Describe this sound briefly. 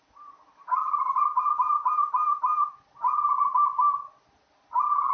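Zebra dove (perkutut) cooing: three rapid, rolling coo phrases.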